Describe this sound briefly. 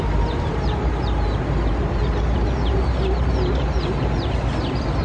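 Chickens peeping.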